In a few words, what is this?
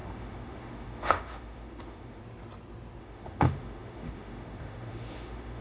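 kitchen knife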